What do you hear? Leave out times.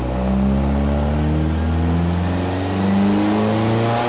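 Mitsubishi Lancer Evolution V's turbocharged four-cylinder engine and exhaust on an all-wheel-drive chassis dyno.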